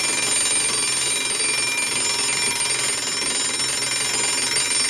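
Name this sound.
alarm clock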